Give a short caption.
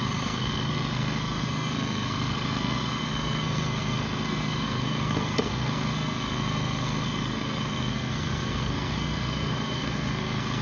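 Steady drone of an engine running at idle, holding several unchanging tones throughout.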